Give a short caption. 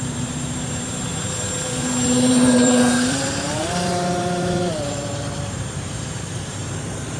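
Electric motor and propeller of a small foam RC plane buzzing in flight.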